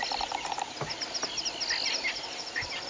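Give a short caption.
Bush ambience of insects and birds.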